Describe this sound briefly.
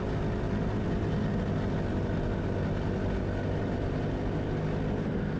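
Honda GXH50 50cc single-cylinder four-stroke kart engine running hard under racing load, its pitch dipping and climbing again several times as the kart slows and accelerates around the lap.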